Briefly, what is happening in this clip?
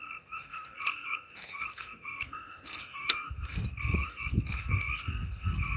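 A chorus of frogs calling at night, a steady pulsing trill at two pitches with scattered sharp clicks throughout.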